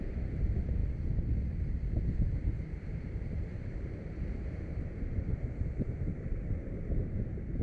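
Wind buffeting the microphone of a camera mounted on a kite buggy as it rides across a beach: a loud, unbroken low rumble.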